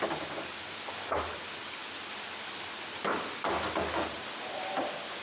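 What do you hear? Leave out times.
Blue plastic barrel knocking and bumping against concrete as a polar bear shoves and noses it: irregular knocks in small clusters.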